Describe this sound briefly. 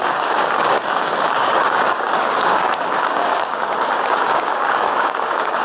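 Crowd applauding, many hands clapping in a dense, steady patter.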